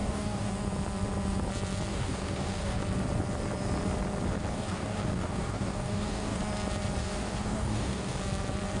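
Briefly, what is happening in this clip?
Multirotor drone's electric motors and propellers spinning up for takeoff, a rising whine that settles into a steady buzzing hum in flight.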